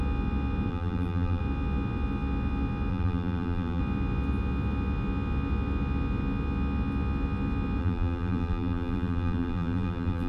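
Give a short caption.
Steady cabin noise inside an Airbus A320 climbing after take-off: a loud, even rush and low rumble with several steady whining tones from the jet engines over it.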